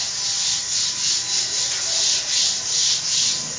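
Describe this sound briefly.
A duster wiped back and forth across a chalk blackboard, erasing it.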